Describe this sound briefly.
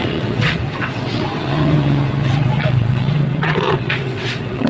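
Epson inkjet printer switched on for a power-on test.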